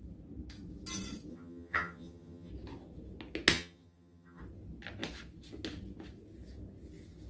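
Clicks and light knocks from a spice jar of ground cinnamon and its cap being handled over a stainless steel bowl, with a short rattle about a second in and the sharpest click about three and a half seconds in.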